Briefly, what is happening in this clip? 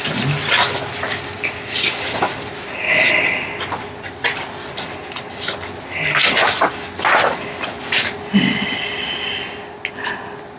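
Small objects handled at close range: scattered rustling, clicks and light knocks.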